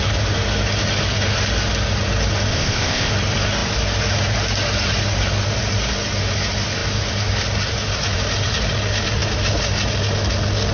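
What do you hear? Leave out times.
Food frying in oil in a pan: a steady sizzle with light crackling over a constant low hum.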